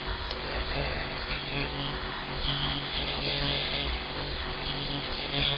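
Steady hiss of a trail camera's microphone in a wood at night, with faint high chirping calls from about a second in and a brighter burst of chirps near the end.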